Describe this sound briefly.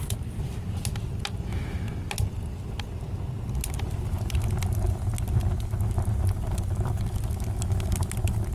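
Wood fire burning in an adobe rocket stove.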